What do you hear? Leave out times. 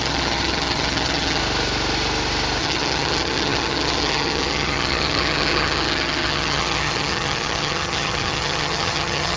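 Single-cylinder air-cooled diesel engine, converted to high-compression wood-gas running, running steadily while driving a generator.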